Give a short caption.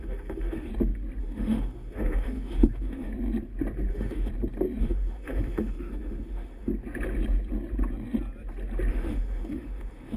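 Wind buffeting the camera microphone and choppy water washing against the hull of a boat under way.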